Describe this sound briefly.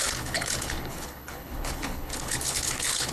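A foil Bowman University Chrome basketball card pack being torn open by hand, its wrapper crinkling and crackling in several short spells.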